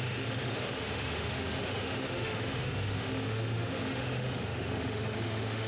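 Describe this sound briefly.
Pratt & Whitney R-2800 eighteen-cylinder radial engine running on a test stand just after start-up, its propeller turning.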